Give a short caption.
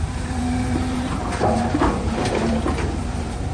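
Caterpillar 320C hydraulic excavator working.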